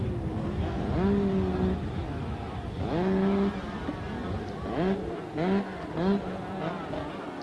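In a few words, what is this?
motorcycle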